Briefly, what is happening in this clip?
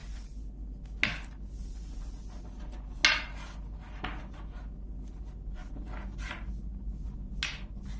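Long thin wooden rolling pin rubbing and rolling over a paper-thin sheet of dough on a floured table, with four short sharp swishes as the sheet is rolled and flicked.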